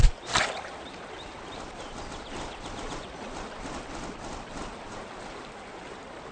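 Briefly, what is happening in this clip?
Frog croaking.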